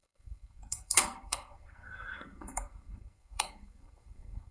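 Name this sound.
mouse click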